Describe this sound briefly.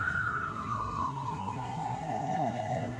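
Fire truck siren.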